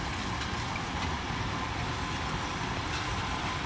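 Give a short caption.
A 2TE116 two-section diesel locomotive running past.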